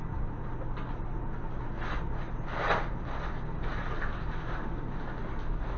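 Rustling of a plastic bread wrapper being handled, with a short burst of rustling about two to three seconds in, over a steady low hum.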